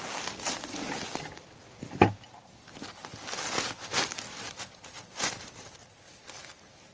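Dry grass and leaf litter rustling and crackling in bursts as a mushroom picker steps and crouches through it and pushes the grass aside by hand, with one sharp knock about one and a half seconds in.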